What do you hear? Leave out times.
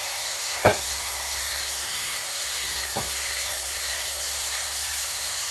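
Electric dog-grooming clippers running steadily with a constant motor buzz as they shave through a dog's coat.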